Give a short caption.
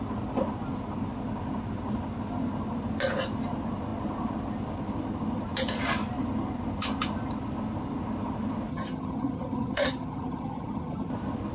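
Metal utensils clinking against pots and dishes.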